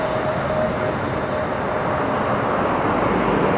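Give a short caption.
Vehicle engines and road noise on a driving course, across several edited clips that cut abruptly.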